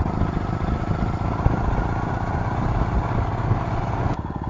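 Motorcycle engine running as the bike rides along a dirt track, with rapid even firing pulses. Near the end the sound changes abruptly to a quieter, more regular engine note.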